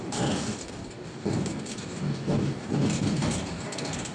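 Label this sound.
freight train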